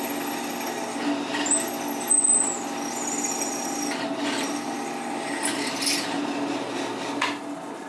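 Drill press running with a twist bit drilling through three clamped 6061 aluminum parts: a steady motor hum, with thin high-pitched whines coming and going as the bit cuts, and a short click near the end.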